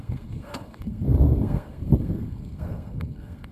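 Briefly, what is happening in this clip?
Mountain bike being ridden along a trail: tyres running over the surface, with scattered knocks and rattles from bumps and an uneven low rumble of wind on the microphone.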